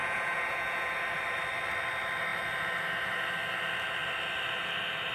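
N scale model diesel locomotive's sound decoder playing a steady diesel engine running sound through its tiny speaker, thin and hissy, mixed with the whir of the model's motor and wheels on the track.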